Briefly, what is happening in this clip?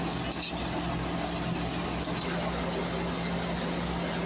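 Tractor-driven wheat thresher running steadily: a constant engine hum under the noise of the spiked threshing drum turning with straw inside, with a few brief clicks.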